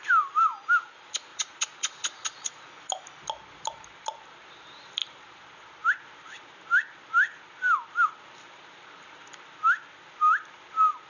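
Short phrases of clear whistled notes that glide up and down, with a quick run of sharp clicks about a second in.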